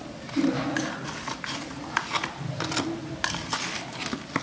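Knife clicking and scraping against a steel plate as squares of set ajwain barfi are cut and prised up, in a string of small irregular scrapes and taps.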